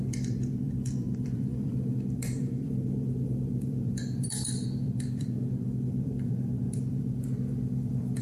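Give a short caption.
Scattered small metallic clicks and taps of an Allen key and screws being worked on the metal housing of an explosion-proof light fitting.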